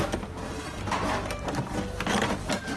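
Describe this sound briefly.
Scissors cutting through a thin plastic water bottle: a fast, irregular run of snips and crackles.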